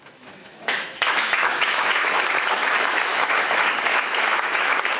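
An audience applauding, breaking out about a second in and keeping up as a dense, steady clapping.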